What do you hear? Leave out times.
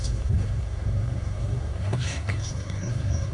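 Kitchen knife slicing bolete mushrooms on a wooden cutting board: a few soft, scattered cuts and light knocks of the blade on the board. A steady low hum runs underneath.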